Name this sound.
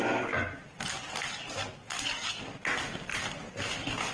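whisk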